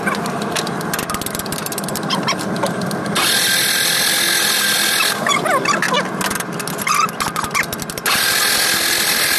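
Hino diesel engine running with a rapid, dense clatter over a steady hum. It is the excess noise the mechanic sets out to cure by setting the injection pump timing. Two stretches of louder steady hiss, about three seconds in and again near the end.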